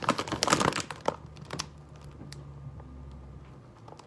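Plastic potato chip bag crinkling as it is handled, busy for about the first second, then a few scattered crackles.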